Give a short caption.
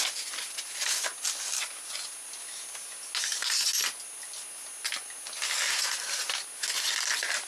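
Small plastic motor-kit parts being handled and worked with a small screwdriver.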